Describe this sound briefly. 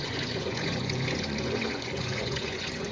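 Tap water running steadily into a basin of water in a steel sink, splashing as chopped potatoes are rinsed by hand.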